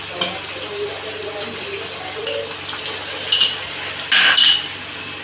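Cooking utensils knocking against steel pans and a glass bowl while cheese is served into macaroni: quiet handling, then a click and two sharp knocks a little after three and four seconds in.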